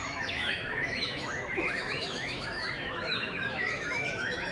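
White-rumped shamas (murai batu) singing without pause, their quick, varied whistles and chatter overlapping thickly as several birds sing at once.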